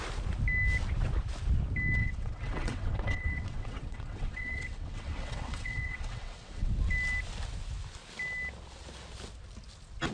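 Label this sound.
beeper collar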